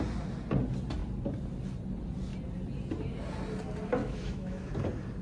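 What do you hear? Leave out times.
Footsteps knocking on a wooden practice staircase as a person steps down it one foot per step: about five separate, unevenly spaced knocks.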